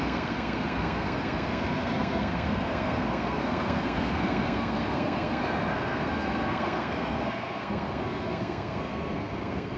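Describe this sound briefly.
Electric train running through a station, its traction motors giving several rising whines over steady wheel and rolling noise.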